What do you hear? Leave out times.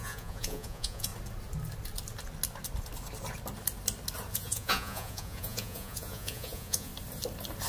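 Close-up eating by hand: chewing and lip smacking on fish and water rice, a string of small irregular wet clicks with a few louder smacks. A steady low hum runs underneath.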